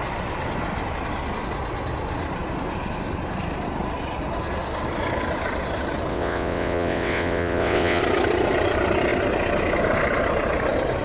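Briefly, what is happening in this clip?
Steady high-pitched insect drone from the trackside vegetation.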